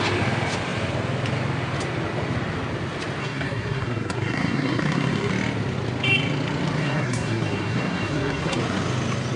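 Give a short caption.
Busy street traffic running steadily, with several short horn toots.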